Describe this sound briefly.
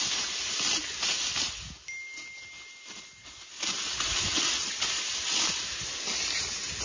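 Dry rice stalks rustling and swishing as they are gathered and cut by hand at the base.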